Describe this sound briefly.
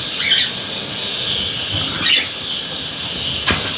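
Budgerigars calling.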